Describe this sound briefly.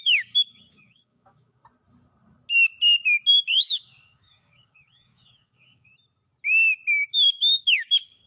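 Oriental magpie-robin singing.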